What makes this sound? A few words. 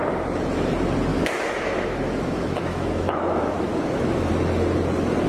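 cricket ball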